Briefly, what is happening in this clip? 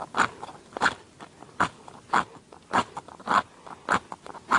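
Hacksaw-blade striker scraped hard down the ferro rod of a magnesium fire starter, one short rasping stroke after another, throwing sparks onto magnesium shavings.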